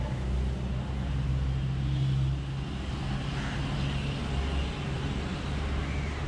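Road traffic: a steady low engine hum from vehicles running on the street.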